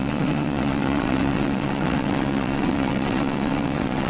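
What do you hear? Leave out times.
Dennis Dart SLF bus's engine cooling fan whining steadily, heard inside the saloon over the running engine.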